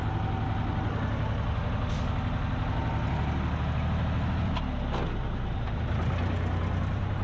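Farm tractor engine running steadily as it pulls slowly away with a fully loaded manure spreader carrying grain. There is a sharp clunk about five seconds in, and the engine note drops after it.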